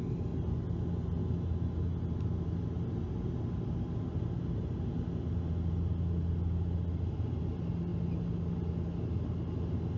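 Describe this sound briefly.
Cabin drone of a Bombardier Dash 8-400 (Q400) turboprop in flight, heard from a passenger seat: a steady low propeller hum over engine and airflow rumble.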